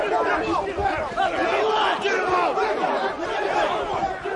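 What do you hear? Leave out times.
A group of men shouting and yelling over one another in a scuffle, many voices at once with no break.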